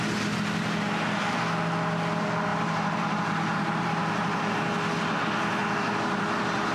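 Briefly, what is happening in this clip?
John Deere combine harvester working, its engine and threshing machinery running steadily: several low, even hums over a broad rushing noise.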